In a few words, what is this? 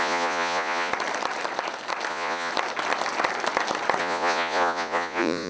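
applause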